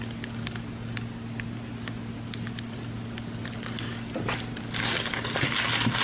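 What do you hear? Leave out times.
Cellophane wrapping on a false-eyelash case crinkling as it is handled.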